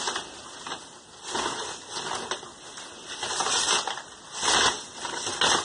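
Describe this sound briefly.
Newspaper pages rustling and crinkling in irregular bursts as the large sheets are handled and turned.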